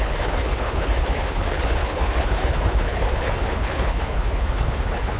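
Mountain waterfall: a steady rush of falling water with a deep rumble underneath.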